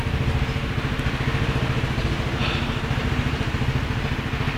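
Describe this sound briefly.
An engine idling steadily: a low, even hum with a fast throb.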